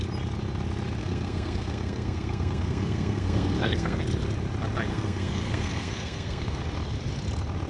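Steady low rumble of a cargo truck's engine idling, heard from inside the cab, with motorcycles close ahead.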